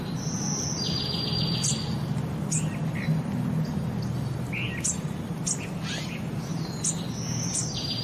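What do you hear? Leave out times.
High bird chirps scattered throughout.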